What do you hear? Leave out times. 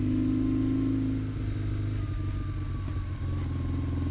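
Motorcycle engine running on the move, its pitch rising and falling as the throttle is opened and closed.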